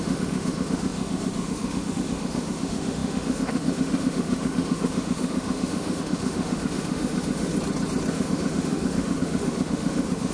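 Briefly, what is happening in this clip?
Small narrow-gauge rail locomotive's engine running steadily with a fast, even firing beat, heard close up from the driver's seat as the locomotive travels along the track.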